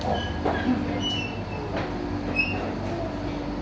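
Bingsoo snowflake-ice machine running, turning a block of frozen milk against its blade and shaving it into fine ribbons: a steady mechanical hum with a few light clicks.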